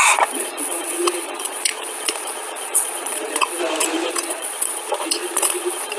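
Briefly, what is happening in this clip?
Close-up chewing of a mouthful of dry clay powder: soft scattered crunches and mouth clicks.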